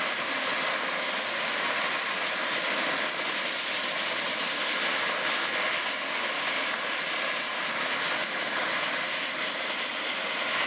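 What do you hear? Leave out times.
Eurocopter EC135 helicopter running on the ground with its main rotor turning: a steady, loud turbine-and-rotor noise.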